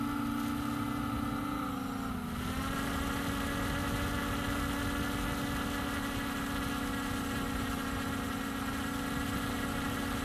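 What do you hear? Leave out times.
Hubsan X4 H501s quadcopter's brushless motors and propellers whining in flight, heard up close from a camera on the drone.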